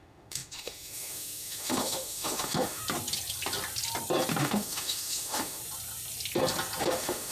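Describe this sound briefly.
Water running from a hose onto a plastic fan blade and splashing into a metal basin, with hands rubbing and knocking the soapy blade under the stream.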